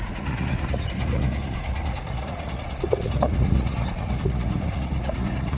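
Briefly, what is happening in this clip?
Tractor engine running as it pulls a potato digger through the rows, a steady low rumble.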